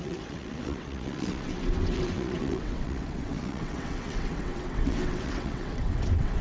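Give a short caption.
A diesel locomotive runs light along the track, its engine rumbling as the wheels roll over the rails. A tone sounds briefly a few times.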